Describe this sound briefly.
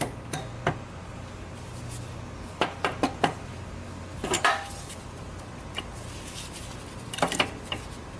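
Scattered metallic clinks and knocks as the cylinder of a Yamaha YFZ450 four-stroke single is handled and lifted up off the piston by hand.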